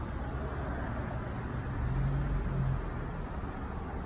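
Gas-station forecourt noise while fuel is pumped into a car: a steady low rumble and hiss, with a brief low hum a couple of seconds in.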